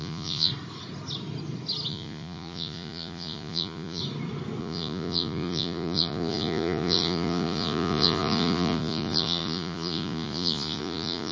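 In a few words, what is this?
bird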